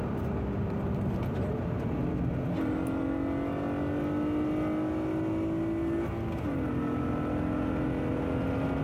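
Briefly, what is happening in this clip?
A 2008 Acura TL Type-S with a Tsudo J-pipe and aftermarket exhaust, heard from inside the cabin: a steady low exhaust drone at highway cruise.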